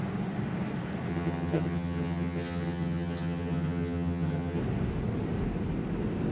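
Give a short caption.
Inside the cabin of a Tesla electric car driving on a rain-wet road.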